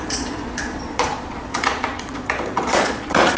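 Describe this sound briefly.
Hands working at the plastic dash and centre console of a Honda Goldwing 1500 SE motorcycle: a clatter of clicks, rattles and scraping.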